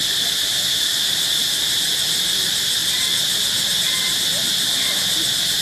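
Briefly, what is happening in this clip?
Steady high-pitched drone of an insect chorus, even and unbroken.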